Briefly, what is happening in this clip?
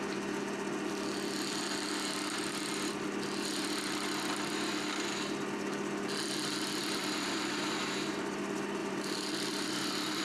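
Record Power wood lathe running with a steady motor hum while a turning tool shapes a spinning wooden chisel-handle blank.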